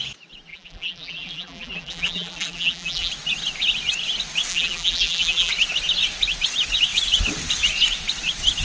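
A pen full of young meat-bird chicks peeping: many short, high cheeps overlapping at a quick pace. The peeping stops abruptly near the end.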